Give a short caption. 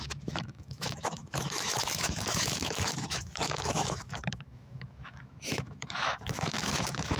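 Handling noise on a phone's microphone: irregular scraping, rubbing and clicking as the phone is moved about and set in position.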